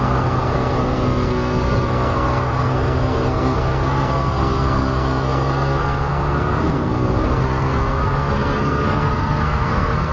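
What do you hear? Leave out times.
Onboard sound of a Honda XR250 Tornado's single-cylinder four-stroke engine, run hard around a racetrack, with wind rush. The engine note holds high and dips and climbs again a few times.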